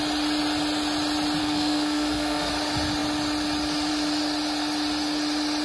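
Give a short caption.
The 4.5 kW air-cooled spindle of a 1325 CNC wood router runs with a steady high hum while its bit cuts into a wood board sheet, over a dense cutting hiss.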